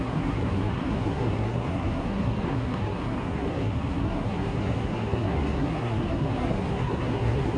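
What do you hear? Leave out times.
Flexwing microlight trike in cruise flight: its engine and pusher propeller run under a steady, loud rush of wind over the microphone.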